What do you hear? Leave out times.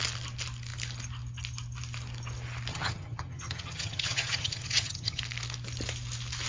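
A crinkly dog toy rustling and crackling in irregular bursts as a puppy tugs and chews at it.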